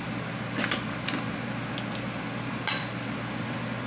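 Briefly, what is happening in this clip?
Steady low room hum.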